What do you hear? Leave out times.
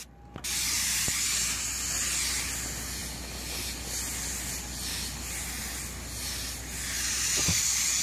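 Airless spray gun hissing steadily as it sprays elastomeric roof coating, with a low hum underneath.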